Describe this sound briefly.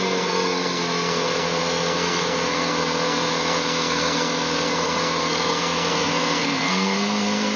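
Lamborghini Aventador V12 engine revving and moving.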